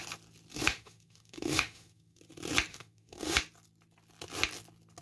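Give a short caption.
A kitchen knife chops an onion on a plastic cutting board.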